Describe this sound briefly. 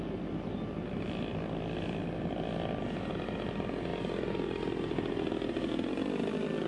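Small propeller plane's engine running steadily, heard from the plane's onboard camera with wind noise.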